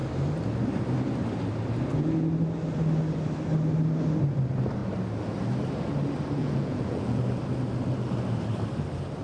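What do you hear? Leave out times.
Outboard motors of powerboats running through rough inlet chop.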